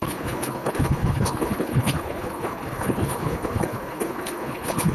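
Soft, irregular eating sounds: a fried bread pakora being broken apart by hand over a plate, with small crunches, light taps and quiet chewing.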